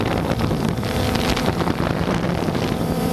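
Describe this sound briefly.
Multirotor drone's electric motors and propellers humming steadily in flight, recorded on board, with wind rushing over the microphone.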